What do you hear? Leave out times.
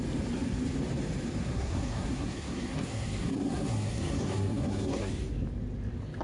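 Detachable chairlift terminal machinery running: a steady rumble and hiss as the chair rolls through the Doppelmayr terminal.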